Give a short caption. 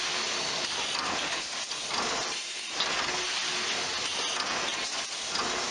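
Big-bag packing machine and palletizer line running: a dense, steady hissing machine noise with frequent brief dips and a faint hum that comes and goes.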